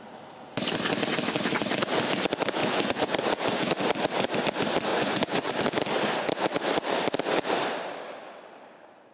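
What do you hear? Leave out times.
Lesli 'Fallas With A Bite' compound firework cake (CAT F2, about 1.1 kg of powder) firing its shots.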